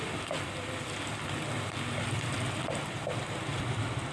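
Onions and spices sizzling in hot oil in a nonstick wok, stirred with a wooden spatula, with a few short clicks.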